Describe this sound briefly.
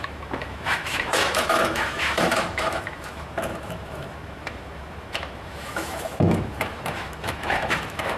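Hand-tool handling on a wooden bench top: scattered clicks and taps from a tape measure, pen and small parts being picked up and set down.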